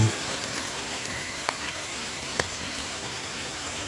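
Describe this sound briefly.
Light rain in a forest: a steady soft hiss with a few scattered drops ticking on leaves.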